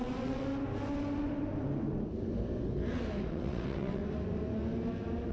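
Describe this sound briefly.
Inline-four superbike engines, the onboard Kawasaki Z900 and others in the group, running under power.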